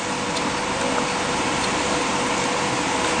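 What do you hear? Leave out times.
A steady machine hum with a constant tone, with scattered small clicks and taps from 3D-printed plastic parts and a small screwdriver being worked together by hand.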